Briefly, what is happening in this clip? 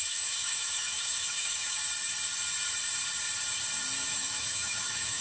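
Compressed air hissing steadily through a venturi-type vacuum coolant refill tool as it pulls a vacuum on the car's cooling system to purge air before refilling with coolant.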